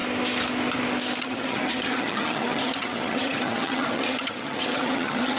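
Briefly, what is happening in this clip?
Robotic tube-bending cell at work: frequent sharp clicks and clanks from the bending head and clamps over a steady hum, with voices in the background.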